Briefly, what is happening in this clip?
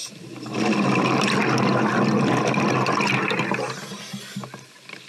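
A scuba diver breathing on an open-circuit regulator, heard through an underwater camera's microphone.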